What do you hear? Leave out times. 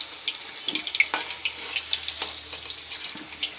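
Potato wedges sizzling in hot oil in a steel wok, with a metal spatula scraping and clicking against the pan and the steel bowl as the fried pieces are lifted out.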